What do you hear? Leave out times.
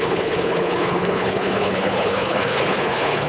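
Engines of farm machinery at work in the field, cut together from several shots: a New Holland combine harvesting maize, a tractor with a loader wagon picking up grass, and a New Holland tractor.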